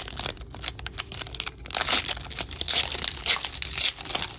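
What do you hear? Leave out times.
Foil wrapper of an Upper Deck trading-card pack being torn open by hand, with crinkling and crackling of the foil.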